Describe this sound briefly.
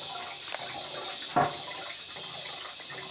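Refrigerant gurgling and hissing as it boils off in the evaporator of an old Borg Warner Norge refrigerator, a steady liquid bubbling. A single sharp click sounds late on.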